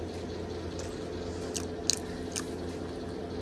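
A person chewing food close to the microphone, with a few short wet mouth clicks in the second half, over a steady low hum.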